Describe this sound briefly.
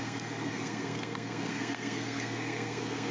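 Jeep Wrangler engine idling steadily, with a few faint clicks as a winch hook is unhooked.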